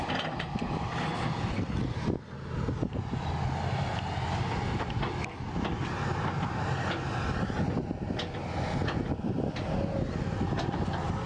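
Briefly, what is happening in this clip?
Caterpillar 329E hydraulic excavator's diesel engine running steadily under load while it digs wet mud, with a few sharp knocks along the way.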